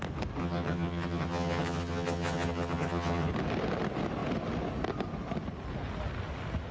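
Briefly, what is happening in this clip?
Aerial fireworks display: a rapid barrage of shells bursting, the booms running together into a continuous rumble dotted with sharp cracks.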